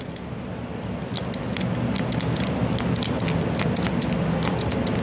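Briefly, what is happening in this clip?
Small three-dial combination luggage lock being worked through its combinations.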